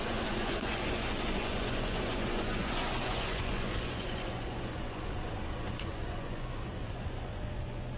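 Car wash water spraying over the car, heard from inside the cabin as a steady hiss that eases and dulls about three and a half seconds in. Two sharp clicks, about half a second in and about five and a half seconds in.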